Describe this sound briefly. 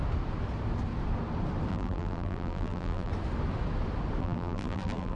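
Car driving along a road, heard as steady low rumble and wind buffeting on a car-mounted GoPro's microphone.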